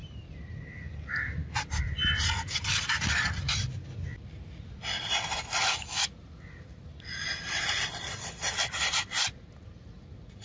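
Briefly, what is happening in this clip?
A steel knife blade with a serrated spine slicing through a thin green foam sheet, in about a dozen short scraping strokes with brief pauses between them.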